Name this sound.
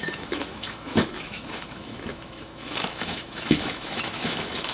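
plastic packaging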